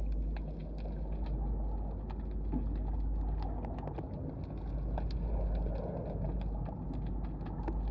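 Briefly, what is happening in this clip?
Underwater camera audio: a heavy, muffled low rumble of water against the submerged microphone, with many sharp, scattered clicks and crackles throughout.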